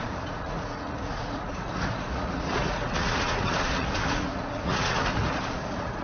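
Inside a 2018 Nova Bus LFS diesel bus under way: steady engine and road rumble, with two loud bursts of noise about three and five seconds in.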